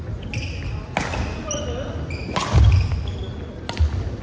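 Badminton rally: sharp racket-on-shuttlecock hits, the two loudest about a second and a half apart. Between them come short squeaks of court shoes on the wooden floor and thudding footsteps.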